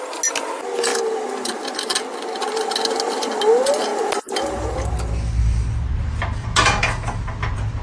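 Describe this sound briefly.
Metal clinks, knocks and rattles as an exhaust muffler and manifold are handled and fitted onto a garden tractor's small engine.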